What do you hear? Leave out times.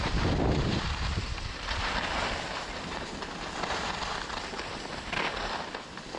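Wind buffeting the microphone while skiing downhill at speed.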